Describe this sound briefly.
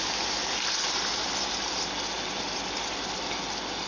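Kitchen work: scattered clinks and knocks of dishes and utensils.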